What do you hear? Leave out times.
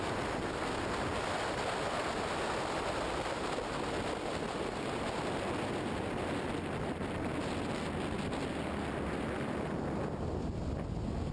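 Opel Speedster at track speed: loud wind noise rushing over the microphone, with the car's engine and road noise underneath.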